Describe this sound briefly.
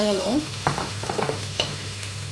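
Freshly added chopped tomatoes sizzling in hot oil in a pot.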